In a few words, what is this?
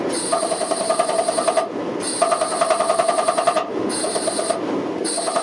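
power hammer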